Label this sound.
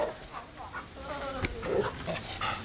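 dog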